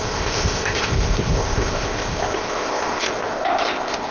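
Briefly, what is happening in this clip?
Metal clinks as a chimney pipe is fitted onto the top of a wood-fired samovar.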